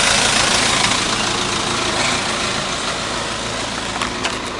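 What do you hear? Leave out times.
Engine of a cab-over box truck running as it moves past close by.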